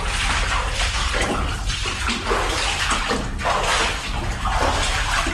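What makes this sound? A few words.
footsteps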